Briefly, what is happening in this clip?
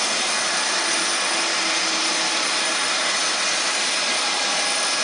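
Lockheed C-5M Super Galaxy's turbofan engines running, a steady loud jet noise with a high whine.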